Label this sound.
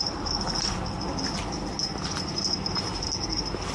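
insect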